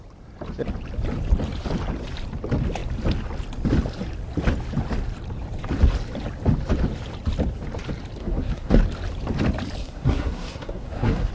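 Water splashing and lapping against a kayak's hull as it moves along, in irregular small splashes, with some wind on the microphone.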